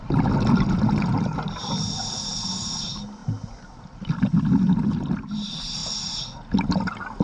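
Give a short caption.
Scuba diver breathing through a regulator underwater: a hissing inhale through the demand valve.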